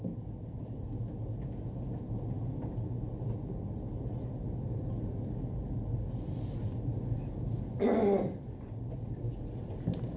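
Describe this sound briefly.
Boccette balls bowled by hand across a billiard table, with short sharp knocks of ball on ball and cushion.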